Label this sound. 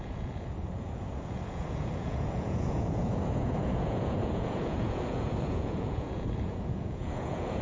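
wind noise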